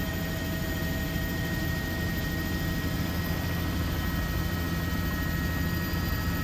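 Steady aircraft engine noise: a low, even rumble with a faint steady whine above it.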